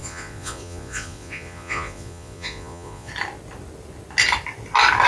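Someone drinking an iced soft drink from a glass: faint, scattered clicks of ice against the glass, then two louder short noisy sounds near the end.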